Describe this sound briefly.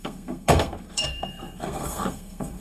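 Metal coat hooks clinking and knocking against one another and the plastic tub as they are handled in the water and wired together with copper wire for electrolysis rust removal.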